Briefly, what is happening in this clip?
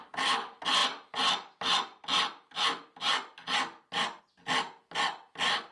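Hand tools shaping a wooden saw handle.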